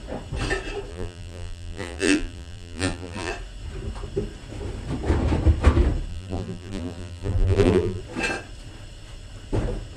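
Rummaging in a low kitchen cupboard: a string of irregular knocks and clatters as bowls and basins are shifted about and pulled out, with the cupboard door bumping.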